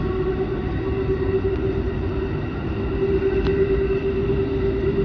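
JR West 223 series 2000 subseries electric train running slowly along the line, heard from the driver's cab: a steady low rumble with a steady whine held at one pitch.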